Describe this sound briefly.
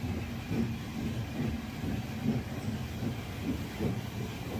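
Steam tank locomotive hissing steam.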